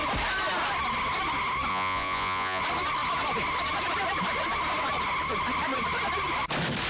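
Car tyres screeching in one long, loud skid as the car swerves out of control, cutting off about six and a half seconds in.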